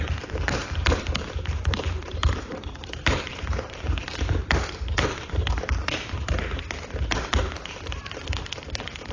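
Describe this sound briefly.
Tap shoes striking a stage floor in fast, rhythmic clicks, with low thuds underneath.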